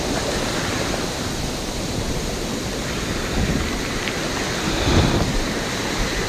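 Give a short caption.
Ocean surf breaking and foaming up over a pebbly sand beach, with wind buffeting the microphone.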